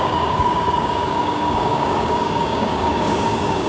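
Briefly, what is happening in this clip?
Los Angeles Metro Rail subway train moving through an underground station: a steady high whine over rolling wheel noise.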